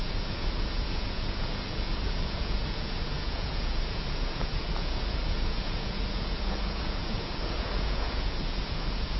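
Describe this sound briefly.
Steady hiss with a low hum underneath, the background noise of an old camcorder videotape recording, with no distinct sound event.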